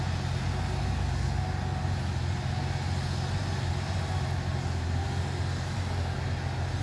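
Liebherr R 964 crawler excavator's diesel engine running steadily under load as the bucket digs into soil and lifts a full load, a deep, even drone.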